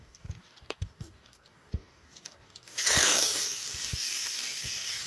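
A ground firework catching with a sudden loud hiss about two and a half seconds in, then burning on with a steady hiss of spraying sparks. A few scattered light knocks and ticks come before it.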